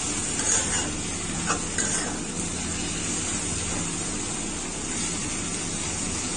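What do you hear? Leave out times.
Green beans frying in a stone-coated wok, a steady sizzle throughout.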